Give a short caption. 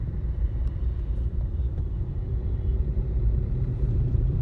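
Engine and road noise heard inside a moving vehicle's cabin.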